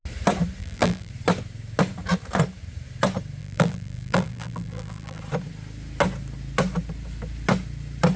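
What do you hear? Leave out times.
A blade chopping wood.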